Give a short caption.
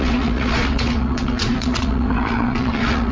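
Steamed Maryland blue crab being pulled apart by hand.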